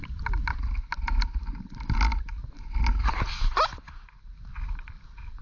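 Irregular small clicks and knocks picked up underwater, with a short rising squeak a little under four seconds in.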